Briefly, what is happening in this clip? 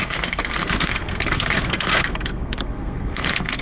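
A paper fast-food bag rustling and crinkling as it is handled, a run of irregular crackles.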